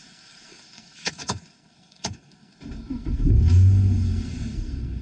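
A few clicks at the ignition, then a car engine is started: it cranks, catches with a brief flare in revs, and settles into a steady idle.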